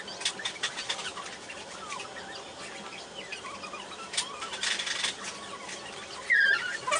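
Tulle strips rustling as they are pulled through a crocheted waistband and knotted, with faint clicks and a short rustle about halfway through. Near the end come a few short, high, chirping squeals with sliding pitch, louder than the handling.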